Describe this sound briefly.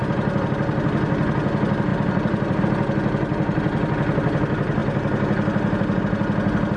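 A small fishing boat's engine running steadily at slow trolling speed, an even, unbroken drone.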